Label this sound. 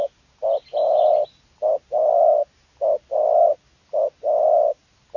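dove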